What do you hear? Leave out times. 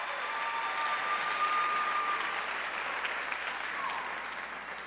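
Audience applauding in a large hall.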